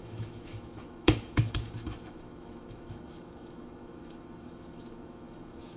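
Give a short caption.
Hands working soft bread dough on a wooden cutting board: quiet handling, tapping and squishing noises.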